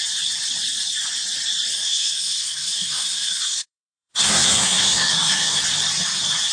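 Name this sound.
insects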